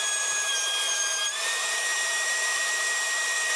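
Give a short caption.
A router table with a bearing-guided trim bit runs at a steady high whine. Its pitch dips briefly again and again as an OD green Micarta handle scale is pressed against the bit and trimmed.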